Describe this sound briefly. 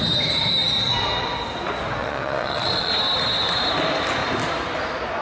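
Busy gym sound in a large echoing hall: players and coaches talking in the timeout huddles, with basketballs bouncing on the hardwood floor.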